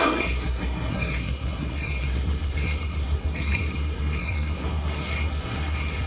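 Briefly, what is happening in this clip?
A pair of EMD GP39-2 diesel locomotives, with turbocharged 12-cylinder engines, rumbling loudly as they pass.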